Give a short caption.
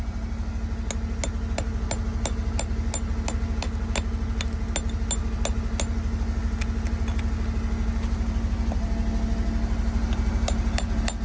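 Sharp taps of a steel chisel and rock hammer chipping at hard rock to loosen an agate nodule.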